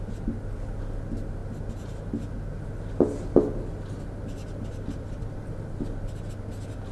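Whiteboard marker drawing on a whiteboard, sketching a curve and tick marks with faint scratching strokes and two short squeaks about three seconds in, over a steady low hum.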